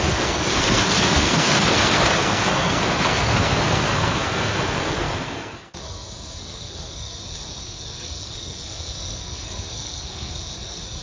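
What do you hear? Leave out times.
Ocean surf breaking and washing over a rocky shore, a steady rush of water noise.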